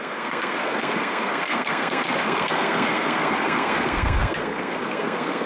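Water running through a beaver dam of sticks, a steady rushing hiss, with a few light clicks and snaps over it.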